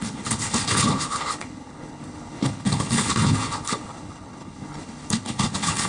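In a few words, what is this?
knife chopping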